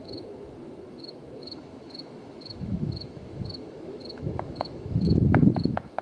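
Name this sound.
insect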